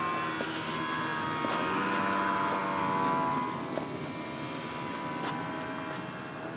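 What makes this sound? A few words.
model airplane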